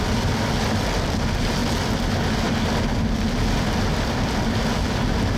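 Heavy rain drumming on a car's roof and windshield, heard from inside the cabin as a loud, steady hiss. A steady engine hum runs underneath.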